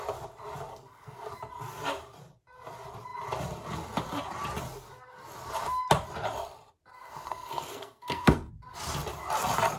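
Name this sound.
robot motor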